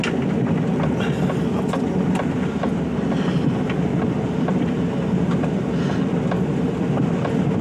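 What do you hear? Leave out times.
Vehicle driving slowly through a muddy, rutted dirt road, heard from inside the cab: a steady engine and tyre drone with scattered sharp clicks and knocks.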